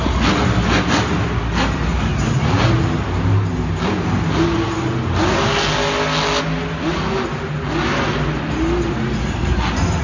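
Monster truck engine revving hard again and again, its pitch climbing and dropping with each blip of the throttle over a deep steady rumble, echoing around a stadium.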